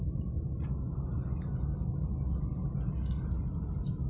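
Steady low rumble of a car's engine and tyres heard from inside the cabin while driving, with a few short high-pitched chirps over it.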